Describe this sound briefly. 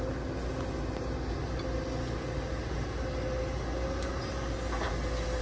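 Kobelco crawler excavator's diesel engine running steadily under working load as it digs, with a steady tone held over the engine.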